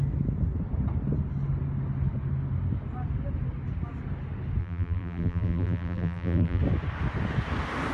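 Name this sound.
traffic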